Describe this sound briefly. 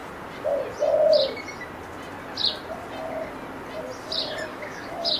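Backyard birds calling out of sight.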